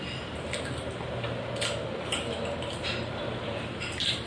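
Eating by hand: fingers mixing rice and dal on a ceramic plate, heard as scattered soft clicks and squishes.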